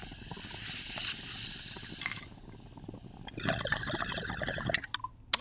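A hit from a glass water bong. Hissing air and flame come with water bubbling in the bong as the smoke is drawn through, for about three seconds. After a short pause there is a second, shorter stretch of bubbling and gurgling.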